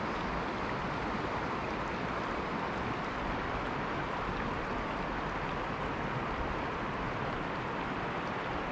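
Steady rush of flowing river water, an even unbroken hiss with no changes.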